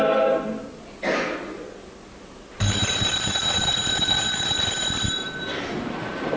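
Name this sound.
bell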